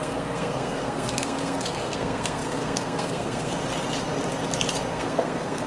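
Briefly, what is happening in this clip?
Kitchen knife cutting along the bones of a red sea bream as it is filleted.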